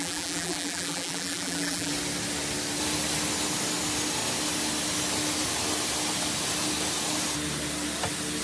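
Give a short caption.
Electric pedestal fan running: a steady hiss of moving air over a steady motor hum.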